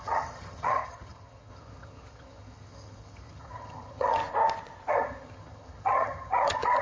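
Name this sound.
dog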